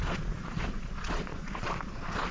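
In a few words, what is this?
footsteps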